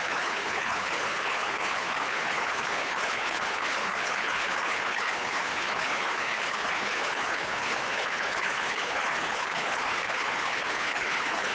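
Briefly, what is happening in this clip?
A large concert-hall audience applauding, a dense, even clapping that holds steady throughout.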